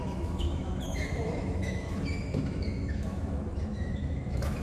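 Court play in a large hall: a few scattered sharp hits and brief high squeaks, like shoes on the floor, over a steady low hum.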